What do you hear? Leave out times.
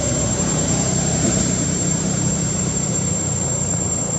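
Steady outdoor background noise: a constant high-pitched whine.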